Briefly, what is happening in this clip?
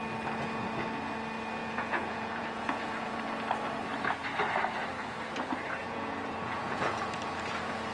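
Hyundai R800LC-8 electric-driven hydraulic excavator running with a steady hum of several held tones while it dumps a bucket of rock into a haul truck's steel body.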